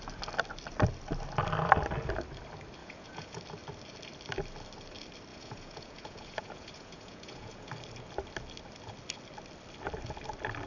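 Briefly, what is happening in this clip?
Underwater sound picked up through a speargun-mounted camera housing.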